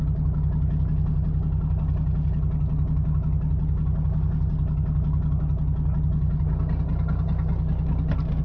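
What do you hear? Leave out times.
Charter boat's engine running steadily, a loud low hum with an even pitch.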